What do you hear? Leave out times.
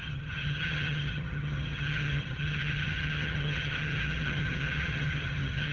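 Skis or a board sliding fast down a packed, tracked ski run, with the edges scraping and hissing over the snow and wind rushing across the microphone.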